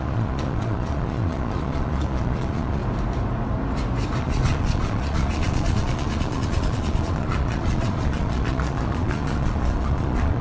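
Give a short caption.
Paintbrush worked back and forth over a canvas, spreading watered-down acrylic paint: a quick, continuous run of brush strokes, with a couple of short pauses.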